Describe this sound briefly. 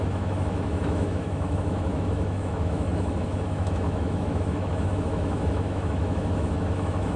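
A Samsung front-loading washing machine and a Hoover Vision Tech tumble dryer running side by side, making a steady low machine hum with the dryer's drum turning the laundry.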